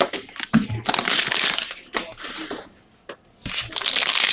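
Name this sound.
card pack wrapper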